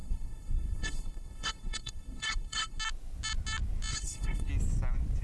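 Nokta Makro metal detector sounding on a buried target: about a dozen short, high beeps in quick succession as the coil is swept back and forth over the spot. Wind rumbles on the microphone throughout.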